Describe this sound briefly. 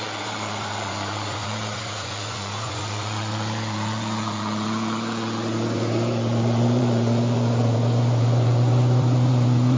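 Diesel engines of Hino dump trucks loaded with rock, running under load as they climb a long, steep grade.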